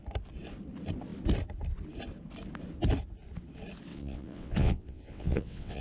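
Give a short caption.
A Nomad RootSlayer digging shovel cutting a plug in lawn soil and roots, picked up through the camera mounted on the shovel. A dozen or so sharp jabs of the blade come at uneven intervals, with scraping and crunching of soil and leaves between them.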